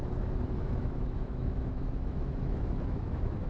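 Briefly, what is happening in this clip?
Motorcycle engine running under throttle while riding, mostly buried under a steady rush of wind over the microphone.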